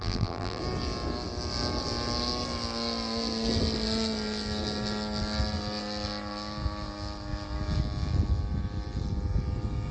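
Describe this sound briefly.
Flex Innovations Mamba 70 radio-controlled model airplane flying past.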